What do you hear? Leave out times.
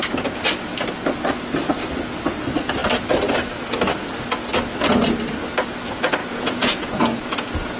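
Scattered light clicks and taps of copper wires and a screwdriver being worked at the terminals of a breaker panel.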